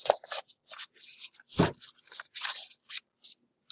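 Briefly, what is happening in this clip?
A thick stack of paper banknotes being flipped and fanned through by hand.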